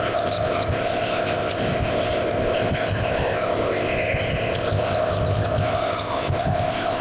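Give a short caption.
Basketball arena crowd noise, a steady din, with a basketball being dribbled on the hardwood floor and sneakers squeaking on the court.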